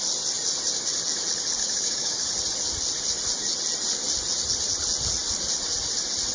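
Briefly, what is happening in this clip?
Steady, high-pitched drone of an insect chorus with a fine rapid pulse, running without a break.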